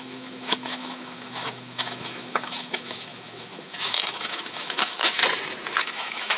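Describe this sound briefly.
Card stock being handled.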